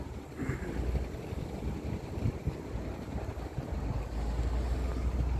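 Wind buffeting the microphone outdoors: a low, uneven rush with no clear pitch.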